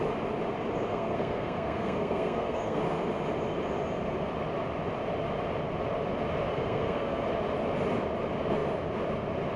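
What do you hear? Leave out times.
Kharkiv metro train running between stations, heard from inside the carriage: a loud, steady rumble of wheels on rail.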